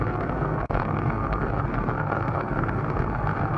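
Steady road and engine rumble of a moving car, recorded from inside the car by a dashcam, with no distinct impact. The sound cuts out for an instant about half a second in.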